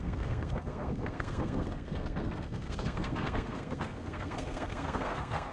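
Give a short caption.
Wind buffeting the microphone of a mountain biker's camera during a ride, with the bike rattling and its tyres clattering over rocky trail in many quick clicks and knocks.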